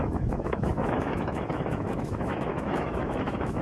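Wind blowing across the microphone of handheld footage, a loud, steady low rumble with small gusts.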